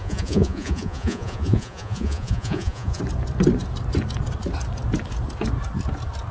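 Footsteps on a wooden-plank boardwalk, an even walking pace of about two steps a second, over a steady low rumble.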